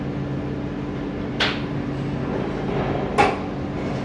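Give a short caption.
Steady low hum with a few sharp knocks.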